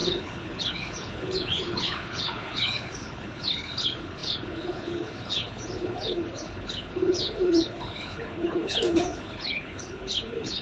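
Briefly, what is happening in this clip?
Goslings peeping.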